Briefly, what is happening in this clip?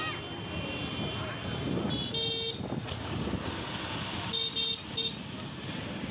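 Vehicle horn honking in busy road traffic.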